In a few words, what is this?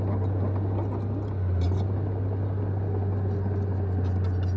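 diesel engine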